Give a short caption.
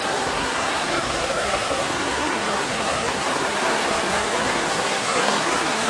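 Mountain creek and waterfall rushing over rocks.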